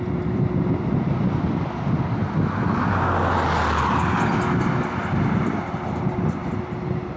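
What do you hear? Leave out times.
Freight train of coal hopper cars rolling slowly past, with a steady rumble of wheels and a clatter of clicks and knocks from wheels and couplers.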